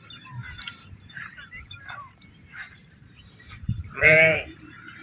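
A sheep bleats once, loud and wavering, about three and a half seconds in.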